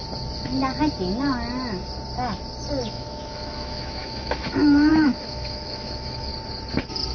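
Steady high-pitched chorus of insects from the surrounding countryside, with a few short stretches of voice and a single sharp knock near the end.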